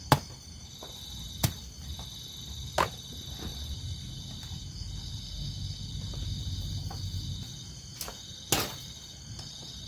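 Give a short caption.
A steady high-pitched chorus of night insects, broken by about a dozen sharp knocks at uneven intervals as tent pegs are hammered into the ground.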